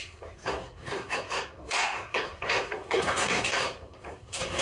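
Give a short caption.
Rusty steel parts of a John Deere 185 lawn tractor frame clanking, scraping and rattling against each other as they are worked loose by hand.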